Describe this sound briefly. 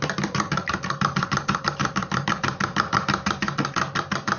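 A fork beating raw eggs in a shallow white dish.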